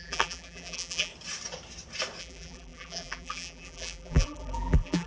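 Light metallic clinks, clicks and rattles of a new cooling sensor and its wiring being fitted by hand against a water dispenser's stainless-steel cold-water tank. A few low thumps come in near the end.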